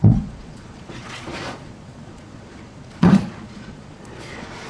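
Two sharp knocks about three seconds apart, with faint rustling between them.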